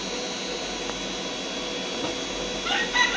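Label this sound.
rooster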